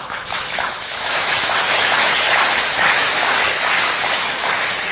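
Audience applauding, swelling over the first second or two and fading out near the end.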